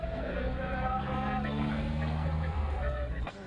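People talking indistinctly over a steady low rumble; the rumble cuts off suddenly about three and a half seconds in.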